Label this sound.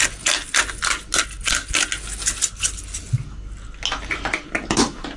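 spice grinder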